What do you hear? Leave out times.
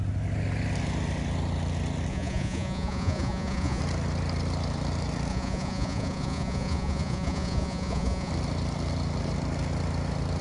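Pickup truck engine running with a steady low drone, heard from the cab while driving over rough grassy ground.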